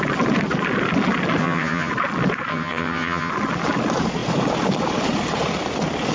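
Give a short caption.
Steady rough rumble full of small crackles from travel along a stony dirt track, with no engine note in it.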